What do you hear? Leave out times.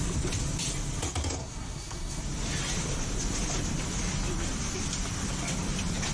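Steady low rumble of an Intercity train's UIC-Z passenger coach running along the line, heard from inside the carriage.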